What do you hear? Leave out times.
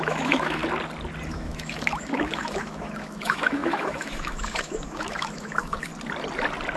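Kayak paddle strokes.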